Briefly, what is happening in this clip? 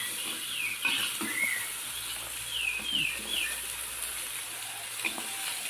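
Long beans sizzling steadily in a hot wok as they are stir-fried, with a metal spatula scraping and knocking against the pan now and then.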